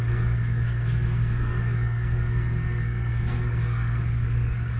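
Steady low hum in a small room, with a few faint soft ticks.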